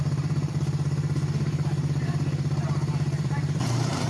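A small engine running steadily with an even, rapid pulse; near the end the sound changes abruptly and turns noisier.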